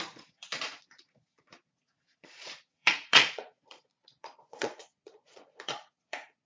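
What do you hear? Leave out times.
Hands unwrapping and opening a sealed hockey card box: a run of short, irregular rustles, crinkles and light knocks as wrapping is torn off and the cardboard box and its inner case are handled.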